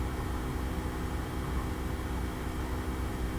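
Steady mechanical hum with several fixed tones and a low, wavering rumble underneath.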